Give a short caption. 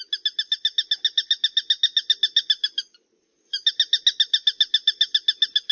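Peregrine (shaheen) falcon calling.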